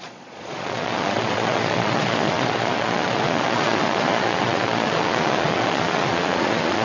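Steady rushing of running water, coming in about a second in and holding evenly.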